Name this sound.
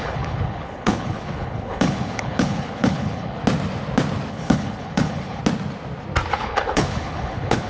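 fireworks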